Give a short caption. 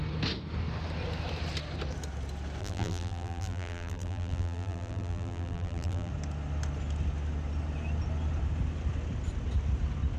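Heavy earthmoving machine's diesel engine running steadily at a low hum.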